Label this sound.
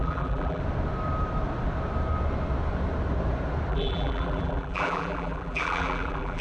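construction site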